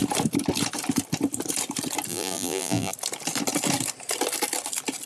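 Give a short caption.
Plastic shrink-wrap crinkling and crackling as it is peeled off a metal collector's tin, with a few sharper clicks along the way.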